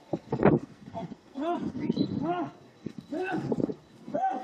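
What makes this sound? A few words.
man crying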